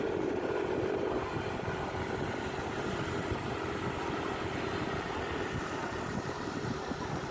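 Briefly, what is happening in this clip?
Motorcycle engine pulling hard up a steep winding climb.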